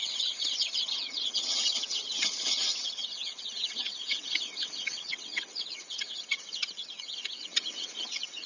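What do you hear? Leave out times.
Young chicks peeping almost continuously, many short high peeps overlapping.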